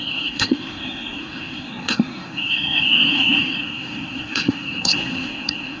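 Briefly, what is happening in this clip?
Computer clicks, about eight scattered sharp single clicks, two of them in quick pairs, as windows are switched on a computer. A faint high whine comes and goes between them.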